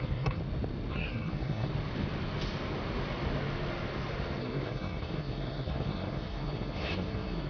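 High-pressure water spray hissing as it is jetted onto a van, over a steady low hum, with brief louder surges of spray about three and seven seconds in.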